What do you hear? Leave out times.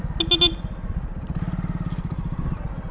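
A 100cc single-cylinder motorcycle engine running and growing quieter as the bike slows.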